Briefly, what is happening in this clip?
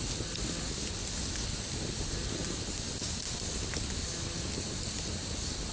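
Wood campfire burning: a steady low rush of flame under frequent small crackles.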